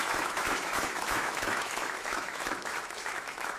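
Applause from a few dozen people clapping together, tapering off near the end.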